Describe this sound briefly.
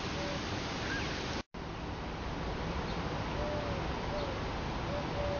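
Steady outdoor background noise.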